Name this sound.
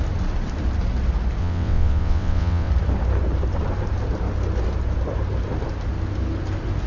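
rain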